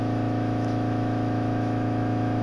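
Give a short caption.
Running noise inside an electric train carriage: a steady hum made of several unchanging tones, the train travelling at an even speed.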